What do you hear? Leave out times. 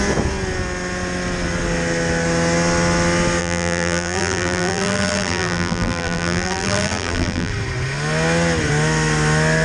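Polaris snowmobile's two-stroke engine running under way, its pitch rising and falling with the throttle and holding steady between changes.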